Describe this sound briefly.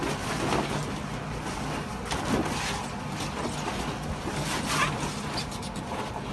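Heavy fabric grill cover rustling and brushing against the steel barrel of an offset smoker as it is pulled down and smoothed over it, in an uneven series of short swishes.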